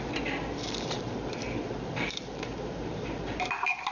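Light clinks and knocks of a food chopper container against a glass salad bowl as crumbled nuts are tipped out onto the salad, with a few sharper clicks near the end.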